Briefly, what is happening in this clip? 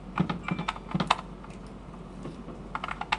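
Scattered single key presses on an Apple IIgs keyboard as a menu is stepped through.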